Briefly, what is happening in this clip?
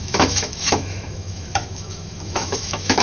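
Wire potato masher pressing boiled potato and prawn paste in a non-stick frying pan, its metal knocking on the pan.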